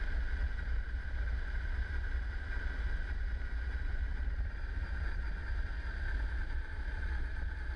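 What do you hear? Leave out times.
Onboard audio of a Traxxas Summit 4x4 RC truck driving over gravel: the electric motor and gearbox give a steady high whine over a heavy rumble of tyres and chassis on the stones.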